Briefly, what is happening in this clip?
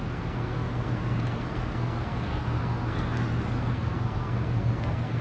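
Steady outdoor ambience recorded on a moving bicycle: a constant low hum under an even haze of noise, with no distinct events.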